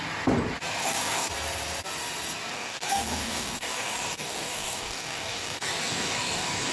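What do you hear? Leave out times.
Band sawmill blade ripping lengthwise through a rotten Johar log, a steady hissing rasp with water running onto the blade. A few short sharp knocks come through.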